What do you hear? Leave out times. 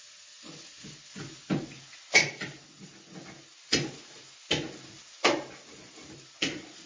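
A wooden rolling pin rumbling back and forth over lahmacun dough on a table, broken by a series of sharp knocks as the pin and hands strike the tabletop while the dough is flattened.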